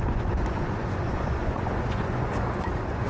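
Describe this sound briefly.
Tennis balls struck by rackets in a fast volley exchange at the net.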